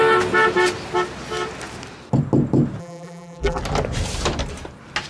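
Classic car horn honked in a run of short toots that die away over the first two seconds. A few short falling sounds follow about two seconds in, with light knocks later.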